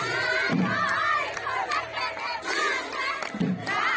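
A group of women singing and calling out together in a Bihu chorus, many voices at once, with two low thumps, about a second in and near the end.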